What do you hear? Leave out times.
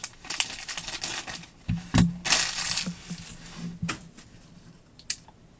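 Black plastic bag torn open and crinkled by hand, in irregular rustling bursts.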